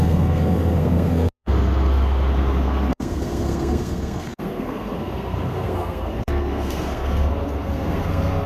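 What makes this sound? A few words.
boat engine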